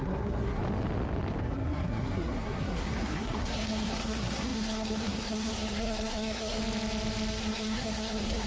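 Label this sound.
drone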